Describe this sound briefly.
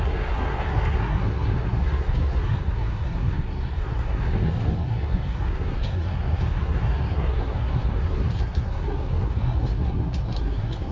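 Steady low wind rumble on the microphone of a camera riding on a moving road bike, over tyre and road noise and city traffic.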